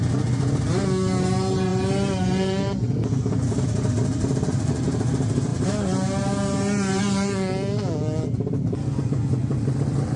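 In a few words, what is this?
motorcycle engine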